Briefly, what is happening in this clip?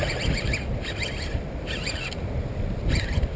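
Wind buffeting the microphone, with several short bursts of a Shimano Calais DC baitcasting reel being cranked as a lure is worked back in.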